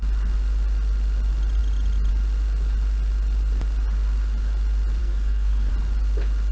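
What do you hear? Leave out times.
Playback of an audio-recorder session boosted several times over: a loud, steady low hum with hiss and faint room noise, the amplified noise floor of the recording.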